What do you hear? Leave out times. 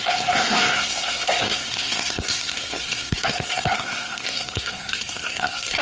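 Dry fruits (fox nuts, almonds, coconut, raisins and chironji) sizzling in desi ghee in a metal pot. A ladle stirs them, with frequent sharp clinks and scrapes against the pot, as the nuts are lightly browned.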